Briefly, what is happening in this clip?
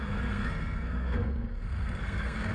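Demolition derby car's engine heard from inside the cabin, running hard and revving up and down repeatedly, with a few sharp knocks along the way.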